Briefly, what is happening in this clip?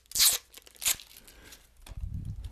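Handling noise from a small plastic wireless-earphone case and earbuds: scattered clicks and a few short crinkling scrapes.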